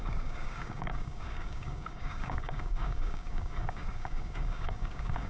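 Wind rushing over a chest-mounted action camera's microphone as skis run down packed snow, a steady low rumble. Several sharp clicks or clacks come through it, the first about a second in and a cluster a little past the middle.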